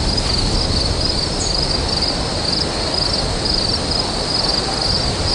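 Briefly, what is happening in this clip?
Crickets chirping in a steady, rapid, high trill.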